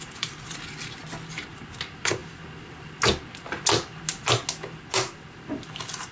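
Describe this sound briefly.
Sharp crackling and crinkling handling sounds from hands working slime and makeup, in three clusters of quick pops with quieter gaps between.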